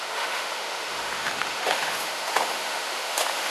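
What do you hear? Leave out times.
Footsteps on a garden path, heard as scattered light crunches and clicks over a steady outdoor hiss.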